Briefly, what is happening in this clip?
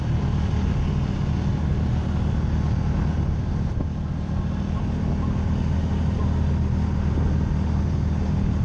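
Side-by-side UTV engine running under steady load while climbing, a constant low drone that barely changes over the whole stretch.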